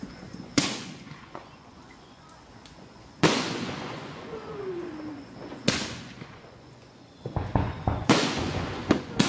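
Fireworks firing from the ground: single loud bangs every two to three seconds, each with a long fading tail, then a quicker run of cracks and bangs near the end.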